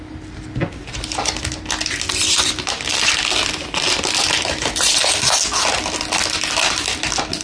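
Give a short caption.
A Pokémon card booster pack's foil wrapper being torn open and crinkled. Light clicks of cards being handled come first.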